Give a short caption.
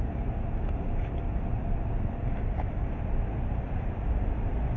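Steady outdoor ambience: a continuous low rumble with a hiss over it and no distinct events.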